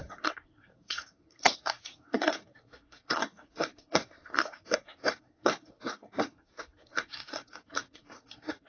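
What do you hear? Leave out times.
Close-miked eating of rice and spicy shrimp salad with raw greens: steady chewing with many irregular crisp crunches and wet mouth clicks.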